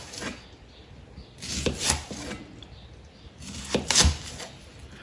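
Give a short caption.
A kitchen knife slicing an onion into thin rings on a plastic cutting board, the blade tapping the board with each cut.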